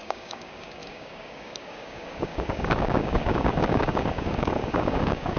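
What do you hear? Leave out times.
American Standard central air conditioner condenser unit running, its three-blade fan giving a steady whooshing hum.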